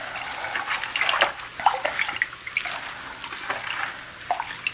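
A dye bath of hot water being stirred in a clear plastic tub: faint, irregular swishing and trickling with a few small drips.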